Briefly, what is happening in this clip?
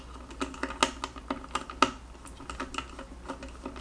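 Small screwdriver tightening a standoff screw into a motherboard's M.2 slot.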